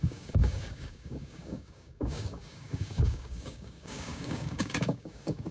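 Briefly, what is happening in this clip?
A rug being unrolled and spread on a camper van's floor close by: fabric rustling and scraping with several dull thumps.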